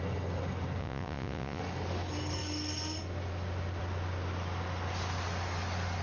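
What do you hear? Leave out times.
The last coaches of a passenger train rolling past on the rails over a steady low rumble.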